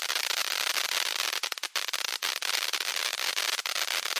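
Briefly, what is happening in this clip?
Red Rhino "Poking the Bear" ground fountain firework spraying sparks: a steady hiss packed with dense crackling.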